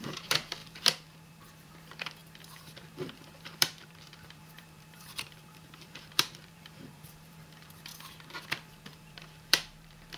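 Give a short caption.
Irregular plastic clicks and knocks from handling a Mega Bloks Trigger Happy foam-dart blaster and pushing darts into its barrels.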